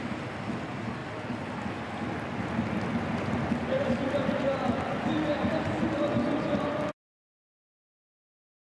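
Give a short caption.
Football stadium crowd noise, a dense mass of voices.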